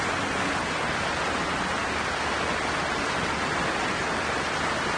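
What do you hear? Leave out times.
Heavy wind rush and road noise on the microphone of a moving BMW adventure motorcycle. The engine's note sits faintly underneath.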